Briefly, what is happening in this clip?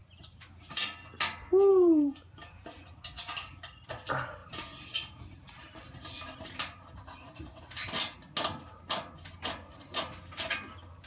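Sharp clicks and knocks of metal grill parts and hardware being handled and fitted during assembly.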